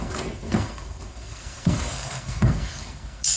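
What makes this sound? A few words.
lamp switch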